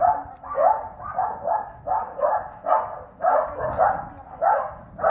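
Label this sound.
dog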